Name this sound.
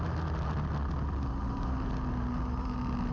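race car engine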